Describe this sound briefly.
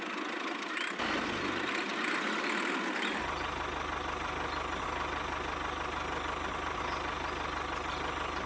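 A motor running steadily.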